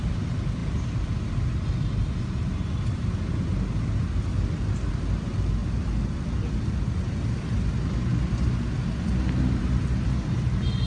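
Road traffic: cars running past on a city street, a steady low rumble, with a brief high-pitched tone near the end.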